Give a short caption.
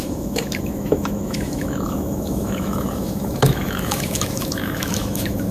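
Steady low rumble of water and wind around a kayak.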